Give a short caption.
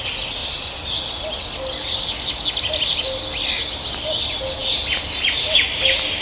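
Many small birds chirping and calling, with rapid trills, over a steady low rumble.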